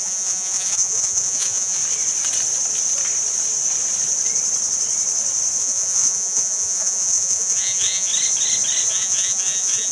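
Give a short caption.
Steady, high-pitched drone of a chorus of insects such as crickets or cicadas.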